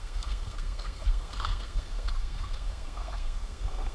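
Hooked smallmouth bass splashing and thrashing at the river surface: short irregular splashes over a low steady rumble.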